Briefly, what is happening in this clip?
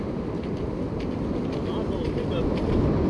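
Steady wind rumbling on the microphone over the continuous wash of breaking surf.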